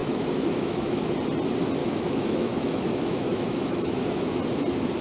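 Whitewater of Brooks Falls rushing over the falls and rapids, a steady, low rushing of water.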